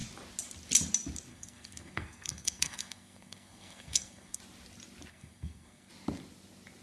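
Two puppies play-wrestling: irregular sharp clicks and light knocks from their scuffling, thickest in the first three seconds, with a few louder knocks later.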